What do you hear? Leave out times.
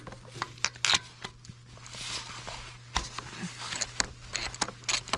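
Socket wrench clicking and metal tools clinking as the spark plugs are worked on in an old Allis-Chalmers tractor engine: a run of sharp, irregular clicks over a steady low hum.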